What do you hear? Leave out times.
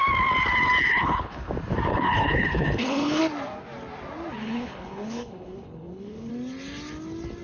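Drift cars sliding sideways with tyres squealing and engines revving hard.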